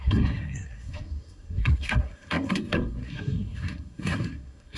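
Plastic bottles and a pump sprayer being handled: a string of irregular clicks and knocks, several a second at times.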